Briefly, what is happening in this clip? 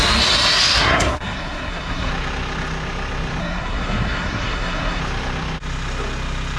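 Tractor engine running steadily at a low idle.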